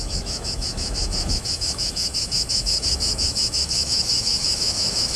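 A cricket chirring steadily in rapid, evenly spaced, high-pitched pulses, fairly quiet.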